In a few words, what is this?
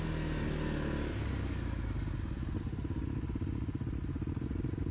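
ATV engine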